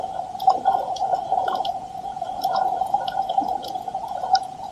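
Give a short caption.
Underwater sound picked up by a submerged camera on a shallow reef: a steady hum runs throughout, with uneven swishing of moving water and a faint, scattered crackle of tiny clicks.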